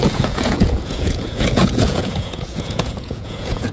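Cardboard box of tins being handled and its flaps folded shut: cardboard rustling and scraping, with irregular knocks.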